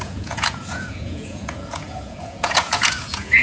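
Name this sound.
birds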